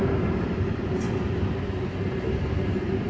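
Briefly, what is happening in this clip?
Sounder commuter train coach running on the rails, heard inside the coach at its doors.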